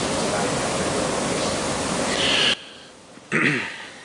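A steady, loud hiss with a faint, distant voice under it, like an off-mic question in a room, cutting off abruptly about three-quarters of the way through. A man then clears his throat once near the end.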